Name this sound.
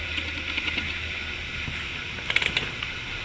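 ratchet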